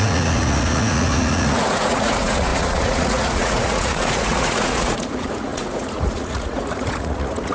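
Electric tubewell pump's motor humming steadily; about two seconds in, a heavy stream of water gushing loudly from the pump's outlet pipe takes over, dropping to quieter running water a little past the middle.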